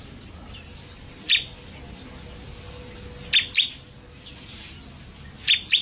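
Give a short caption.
Bar-winged prinia (ciblek) singing.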